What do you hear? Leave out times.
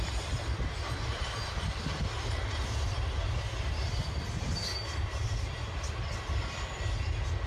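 Union Pacific double-stack freight train rolling slowly past, a steady low rumble of the cars on the rails.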